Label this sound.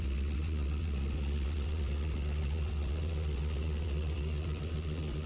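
diesel locomotive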